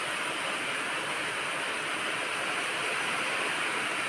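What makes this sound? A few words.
rain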